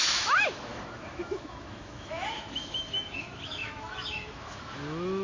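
A sudden loud hiss at the start from the Boomerang roller coaster in its station, then a short high cry that rises and falls. Brief chirps follow in the middle, and a person's drawn-out voice comes near the end.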